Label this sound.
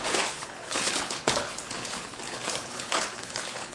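packing paper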